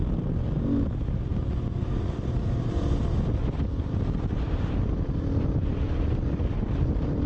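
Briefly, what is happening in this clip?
Beta RR 500 dirt bike's single-cylinder four-stroke engine running at a steady road cruise, buried under heavy wind noise on the microphone.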